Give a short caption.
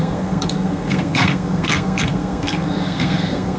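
Scattered computer keyboard and mouse clicks, a dozen or so at irregular intervals, over a steady low hum.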